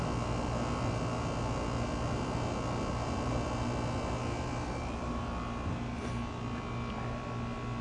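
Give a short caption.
R-22 heat pump outdoor unit running steadily in heat mode, its compressor humming with the outdoor fan motor stopped by a mild weather switch. The fan is cycled off to lower the high head pressure caused by a mismatched coil.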